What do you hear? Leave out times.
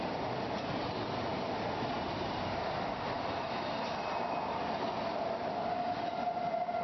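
Diesel-hauled freight trains passing close by. First a string of container wagons rolls past with a steady rush of wheel noise and a single tone slowly falling in pitch.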